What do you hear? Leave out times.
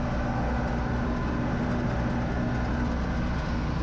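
Universal U650 tractor's four-cylinder diesel engine running steadily under load, heard from inside the cab, mixed with the running mechanism of a trailed Zmaj Zemun 223 corn picker harvesting maize.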